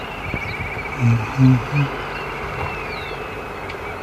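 Three short, low-pitched vocal sounds in quick succession about a second in, over a faint, steady outdoor background.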